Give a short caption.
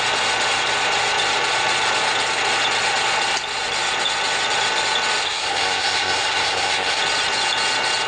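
A couple of clicks.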